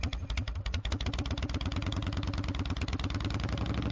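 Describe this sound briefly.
Harley-Davidson V-twin engine running through its muffler while riding.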